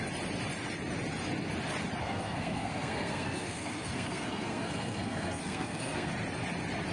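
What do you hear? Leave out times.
Indian Railways freight train of covered goods wagons rolling past, a loud steady rumble and clatter of wheels on the rails.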